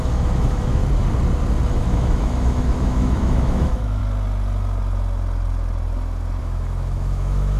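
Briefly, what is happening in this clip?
BMW R1250GS boxer-twin engine running under way, heard with heavy wind rush over the microphone.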